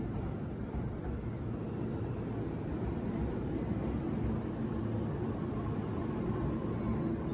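Electric commuter train in JR East's green-and-orange Shonan livery alongside the platform: a steady rumble and hum with a faint high whine.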